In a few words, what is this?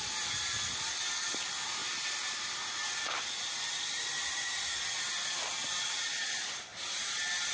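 footsteps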